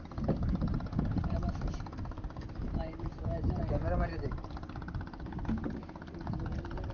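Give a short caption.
A boat's engine running with a steady low rumble, with men's voices faintly talking now and then.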